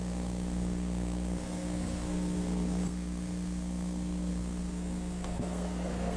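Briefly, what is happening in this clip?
Steady electrical mains hum, a stack of even tones, under a constant hiss.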